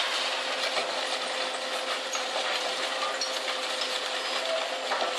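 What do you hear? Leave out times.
Zato Blue Devil twin-shaft shear shredder tearing scrap steel: a loud, continuous clatter and clanking of metal pieces over a steady machine hum.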